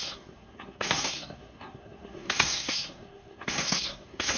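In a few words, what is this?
drop press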